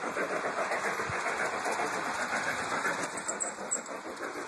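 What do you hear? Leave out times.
Large-scale garden model steam train running round its outdoor track: a steady, fast rattling rush.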